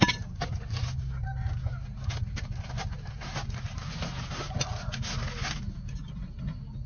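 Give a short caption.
Chickens clucking now and then over a steady low hum, with scattered clinks and knocks of metal tools being handled.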